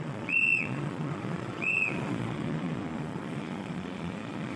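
Road traffic noise from motorbikes and cars on the street below, steady throughout, with two short high whistle-like tones about a second and a half apart near the start.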